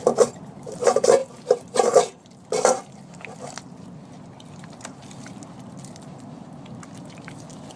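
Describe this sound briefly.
Vizsla chewing and biting on a raw chicken thigh.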